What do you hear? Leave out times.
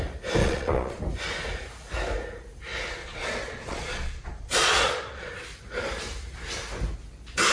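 Hard, heavy breathing of a man winded by intense exercise.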